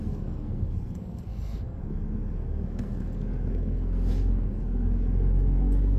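A camper van's engine and road rumble while driving. The rumble eases off early, then builds again, with the engine note climbing about four and a half seconds in.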